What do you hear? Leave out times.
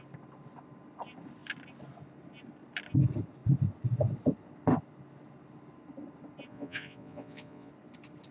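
Laserdisc jackets being handled: light rustles and scrapes of cardboard.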